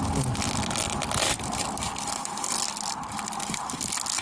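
Propolis-glued beehive parts being pried and scraped apart: a terrible noise of irregular cracking and tearing, loudest about one and a half seconds in, then fainter crackling.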